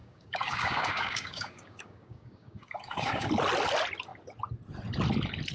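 Water sloshing and splashing over a camera held just under the sea surface, coming in three surges with quieter gaps between.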